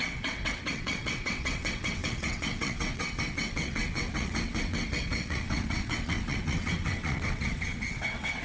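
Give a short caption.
Hidromek excavator's diesel engine running steadily.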